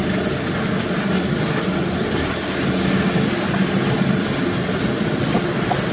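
Wild leeks, bacon and chili cooking in a frying pan, a steady hiss that sounds more like boiling than frying as the wet leeks give off water, over a steady low hum.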